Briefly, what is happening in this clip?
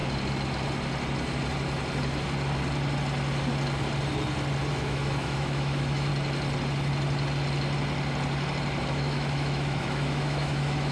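Vehicle engine running steadily at low speed.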